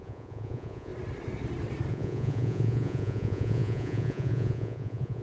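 A low motor rumble that builds up over a couple of seconds, is loudest about halfway through, then fades away.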